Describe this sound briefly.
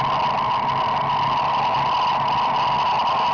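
Steady engine and road noise heard from inside a moving car, loud and unchanging, with a constant tone running through it.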